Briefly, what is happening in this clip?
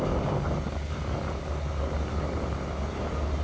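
Fishing boat's engine running steadily, a loud, constant low drone.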